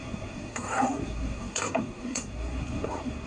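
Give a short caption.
Metal spoon clicking and scraping against a frying pan while stirring a cream sauce.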